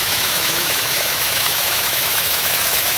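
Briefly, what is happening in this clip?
Hot-spring water pouring and splashing down a small rock cascade: a steady rush of running water.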